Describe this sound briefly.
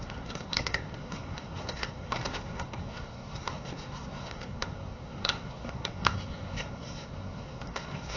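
Sheet of origami paper being folded and creased by hand.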